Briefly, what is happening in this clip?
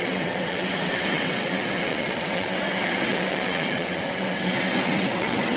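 Empty intermodal container flat wagons of a freight train rolling past, a steady loud rumble of wheels on rail with a low hum underneath.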